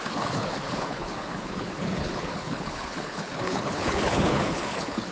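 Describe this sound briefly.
Sea waves washing and breaking against a rocky shore, with wind on the microphone.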